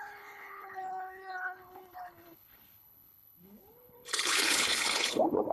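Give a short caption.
A cat yowling.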